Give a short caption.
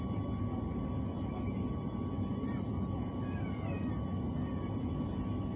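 Airliner jet engines heard from inside the cabin during take-off and initial climb: a loud, steady rumble with a steady high whine, easing slightly as the climb goes on.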